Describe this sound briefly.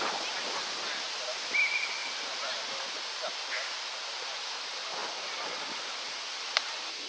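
Distant shouts and calls of players across an outdoor football pitch over a steady hiss of wind and open-air background.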